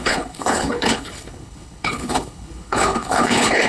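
Steel spatula stirring chickpeas in an aluminium pot, clinking against the pot several times, then scraping along it for about a second near the end.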